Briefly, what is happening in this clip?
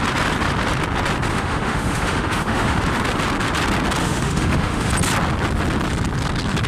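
Steady running noise of a Sri Lanka Railways M8 diesel locomotive, heard from its open cab door, with wind buffeting the microphone.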